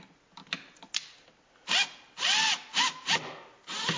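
Cordless drill/driver driving Phillips screws into the control panel's cover plate, in several short spurts from about halfway in, its pitch rising and falling with each pull of the trigger. A few light clicks of handling come before it.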